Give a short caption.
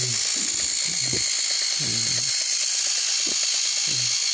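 Battery-powered Thomas & Friends toy trains running on plastic track: a steady high whirring hiss of small motors and gears.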